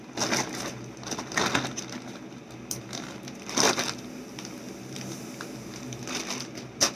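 Clear plastic zip bag of rubber bands crinkling as it is handled, in several short rustling bursts, with one sharp click near the end.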